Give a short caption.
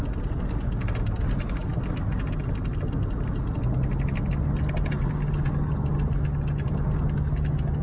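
Car fitted with an aftermarket Borla exhaust cruising, heard from inside the cabin: a steady low exhaust drone over road noise.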